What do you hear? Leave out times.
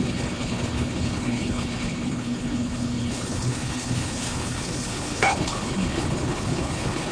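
Shrimp and asparagus sizzling on a hot grill, a steady frying hiss, with a few sharp clicks of metal tongs.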